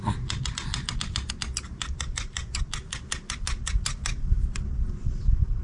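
Metal spoon stirring food in a small bowl, clinking against the bowl about six times a second for nearly four seconds, then a single last clink.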